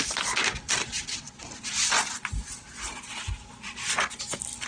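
A hardcover book being handled and turned: scattered paper rustles and sharp clicks, with two soft low thumps about halfway through.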